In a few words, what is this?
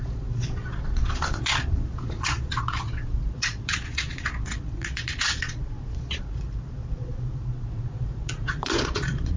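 plastic toy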